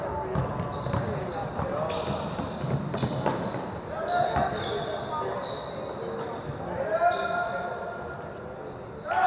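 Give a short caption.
Basketball game on a hardwood gym floor: sneakers squeak again and again in short high chirps, the ball bounces, and players shout, all echoing in the large hall.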